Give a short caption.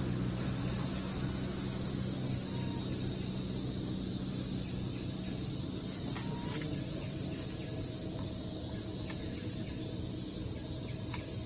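Steady high-pitched drone of an insect chorus, with a few short chirping calls scattered through it.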